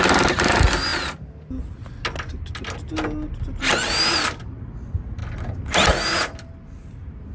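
DeWalt cordless impact driver with a socket backing off the nuts on top of a car's strut tower. It runs three times: a longer run of about a second and a half near the start, then two shorter bursts around four and six seconds in, each with a whine that shifts in pitch.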